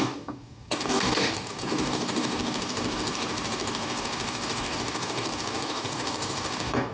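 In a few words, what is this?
sewing machine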